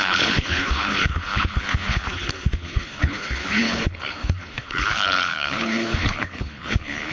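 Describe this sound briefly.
Motocross bike engine revving hard, its pitch climbing and dropping several times as it is run up and shifted through the gears. Heavy wind rumble and knocks sound on the helmet-mounted microphone.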